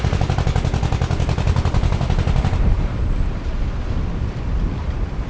Machowino, field road - Ursus tractor
driving closely behind an old Polish Ursus tractor on a dirt road. The tractor was pulling a big trailer full of wood, chugging arduously towards its destination.